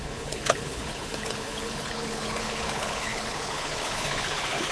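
Steady engine and road noise inside a moving car, slowly growing louder, with a buzzing engine note from an oncoming auto-rickshaw. A single sharp click comes about two-thirds of a second in.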